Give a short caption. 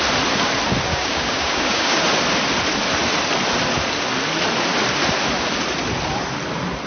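Water rushing through a steel canal sluice gate and churning white in the channel below it.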